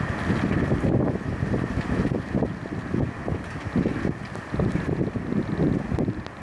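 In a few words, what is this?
wind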